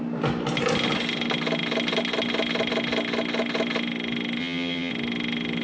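John Deere 35G mini excavator's diesel engine starting about half a second in, with a fast uneven pulse for a few seconds, then settling into a steady idle about three and a half seconds in. It is run to fill the new oil filter after an oil change.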